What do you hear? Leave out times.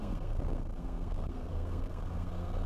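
Benelli TRK 502's parallel-twin engine under way, its pitch climbing steadily as the bike accelerates.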